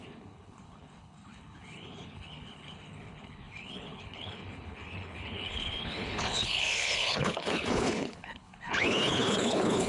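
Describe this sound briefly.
Electric RC truck being driven on gravel: its motor whines in repeated rising sweeps as it speeds up again and again, getting loud as it comes close.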